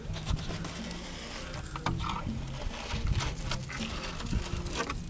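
Rust flakes crumbling off a rotted-through steel rocker panel and pattering onto asphalt, a string of irregular small clicks and crackles.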